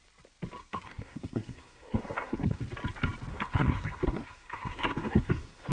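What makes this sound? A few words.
knocking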